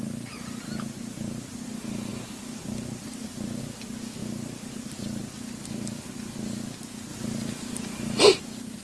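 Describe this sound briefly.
Long-haired calico mother cat purring steadily and close up while her newborn kittens nurse.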